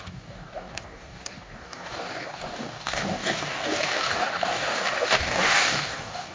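Pool water churning and splashing as a long silicone mermaid tail's fluke kicks at the surface. The splashing builds from about halfway through and is loudest near the end in one big fluke splash.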